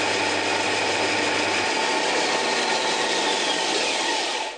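Wide-belt woodworking sander, used as a metalworking linisher, running with its motor and abrasive belt going at speed; the sound is loud and steady and cuts off abruptly near the end.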